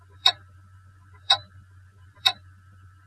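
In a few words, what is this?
clock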